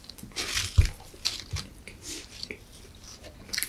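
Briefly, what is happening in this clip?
Close-miked biting and chewing of crispy fried-chicken burgers stacked with Doritos tortilla chips.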